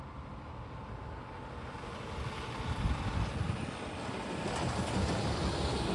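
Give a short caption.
A heavy truck crossing the railroad tracks.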